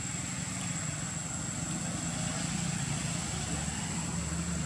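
Steady low hum of a running motor-vehicle engine, growing a little louder toward the end, with a constant thin high-pitched whine above it.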